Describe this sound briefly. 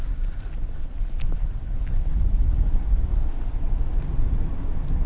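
A motor running inside the underground bunker: a low, steady rumble, with wind gusting on the microphone.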